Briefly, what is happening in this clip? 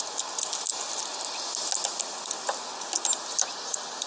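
Scattered light clicks and taps, irregular and sometimes in quick clusters, over a faint steady hiss.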